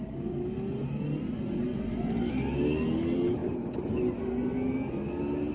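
Electric drive motor (a 144-volt Hyper9) of an EV-converted Fiat X1/9 whining and rising in pitch as the car accelerates hard, heard from inside the cabin under steady road and wind rumble.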